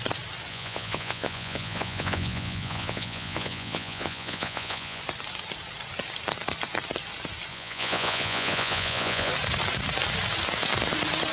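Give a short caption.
Rain falling on tree leaves, with many separate drop hits through a steady hiss.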